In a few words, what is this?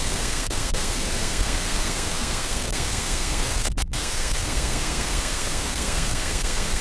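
static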